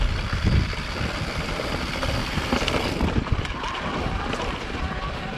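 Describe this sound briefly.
Wind buffeting the microphone in uneven low rumbling gusts, with a few faint clicks.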